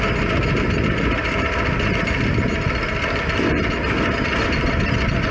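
Vibratory pile hammer shaking a large steel pipe pile as it extracts it, a loud, steady mechanical vibrating noise that holds without a break.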